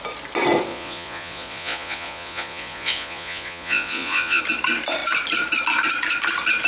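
Eggs knocked open on the rim of a china bowl, with two sharp cracks at the start and about half a second in. Then, from about halfway, a fork beating the eggs rapidly against the bowl: a fast clinking that makes the china ring.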